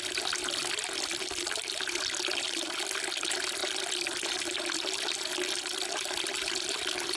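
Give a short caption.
Water falling steadily from a spout into a temple's stone water trough (sugwak), splashing without a break.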